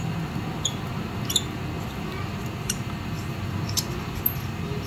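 1 mm twist drill in a hand pin vise being turned by hand through a small 3D-printed plastic gear, reaming out its shaft hole: a few light, scratchy clicks and squeaks spread out about once a second over a low steady hum.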